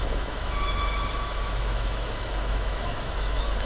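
Steady low background hum with faint hiss, with a few faint, brief high tones about a second or two in.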